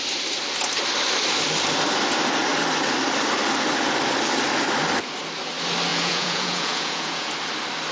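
Car and street traffic noise: a steady hiss over a low engine hum. It drops suddenly to a quieter hiss about four and a half seconds in.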